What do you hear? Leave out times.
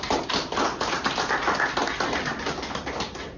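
A small group clapping in two rounds.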